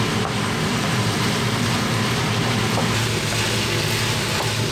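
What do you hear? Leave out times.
Minced-meat and vegetable filling frying in oil in a large pan, sizzling steadily while it is stirred with a wooden spatula, with a few light scrapes of the spatula against the pan, over a steady low hum.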